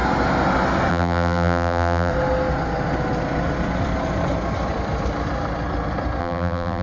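Large diesel tractor engines running steadily under heavy load, the tractors pulling against each other through a hitch cable.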